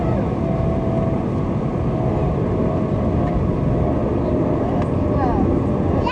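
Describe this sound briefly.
Steady low rumble of wind on the camcorder microphone.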